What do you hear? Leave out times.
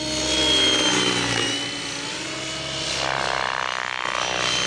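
Gaui X7 electric radio-controlled helicopter in flight: the whine of its rotors and motor rising and falling in pitch as it manoeuvres and passes by, with several sweeping glides.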